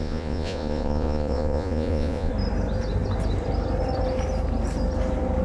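City park ambience: a steady low rumble of traffic and trains with a constant hum, and small birds chirping in quick high runs over it.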